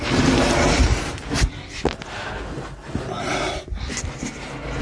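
A caver breathing and his clothing and gear rustling and scraping against rock as he moves through a tight cave passage, with a few sharp knocks, the loudest about two seconds in.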